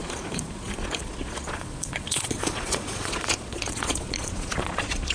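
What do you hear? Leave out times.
Close-up chewing of a sushi roll coated in green fish roe, with irregular small crunchy clicks throughout.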